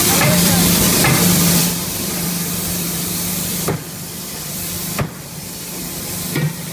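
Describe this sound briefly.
Hot-forging press line running.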